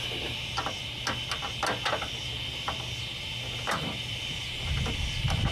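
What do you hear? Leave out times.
About ten sharp, irregular metallic clicks and taps of a wrench working a 10 mm nut loose, over a steady high chirring of crickets.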